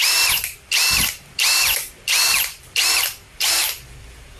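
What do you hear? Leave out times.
DCA ADJZ03-13 cordless brushless hammer drill running with no load in short trigger pulls, the motor whining up and winding down with each pull. About six quick bursts come first.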